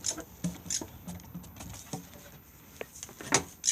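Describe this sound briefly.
Scattered light knocks and clicks from handling a vacuum hose and the wooden lid of a homemade bee vacuum box.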